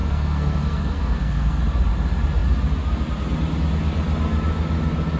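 Diesel multiple unit pulling out of the station: a steady low engine drone with a faint higher whine, the drone growing a little stronger about halfway through.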